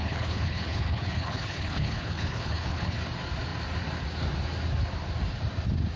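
Flatbed tow truck's engine running as it drives slowly past and pulls away, a steady low rumble.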